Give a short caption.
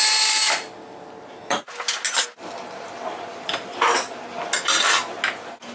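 Cordless drill with a hole saw boring out a cabbage core.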